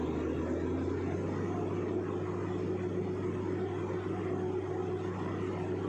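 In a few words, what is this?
drilling rig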